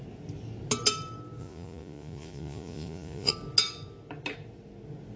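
Metal spoon clinking against a glass blender jar while kiwi flesh is scraped into it: two pairs of sharp clinks with a brief ring, about a second in and about three and a half seconds in.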